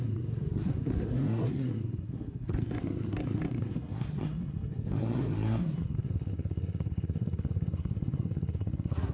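Yamaha sport quads (YFZ450R and Raptor 700R) with single-cylinder four-stroke engines, revving up and down repeatedly as they ride, then running steadily with an even throb near the end before the sound cuts off suddenly.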